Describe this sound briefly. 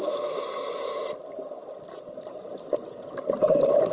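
Scuba diver breathing through a regulator underwater.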